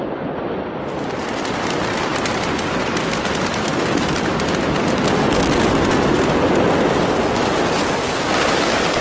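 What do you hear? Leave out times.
Aftermath of a massive explosion.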